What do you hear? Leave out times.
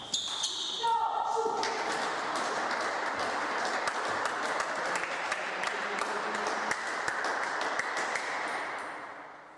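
High-pitched shouts of celebration after a won table tennis point.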